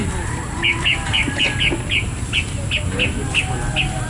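A small bird chirping: a steady run of short, high chirps, about three or four a second, starting about a second in. Faint voices in the background.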